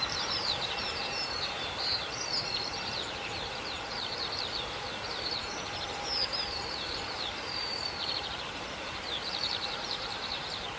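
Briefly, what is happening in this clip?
Small birds singing and chirping continuously: many quick, high, downward-sweeping notes, over a faint steady background hum.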